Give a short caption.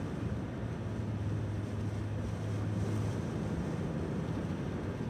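Steady road noise inside a moving car's cabin: tyres on a snowy highway with a low drone and strong wind rushing against the car.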